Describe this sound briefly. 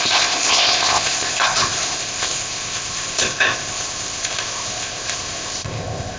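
Clams in their shells being stir-fried in a metal pan: the shells scrape and clatter against the pan over a steady sizzle.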